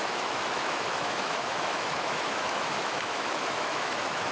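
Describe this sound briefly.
Shallow stream water rushing and splashing over rocks, a steady, unbroken wash of white water.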